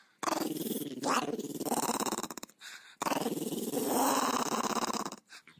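A small fluffy white dog growling in two long, rasping stretches of about two seconds each, with a short break between.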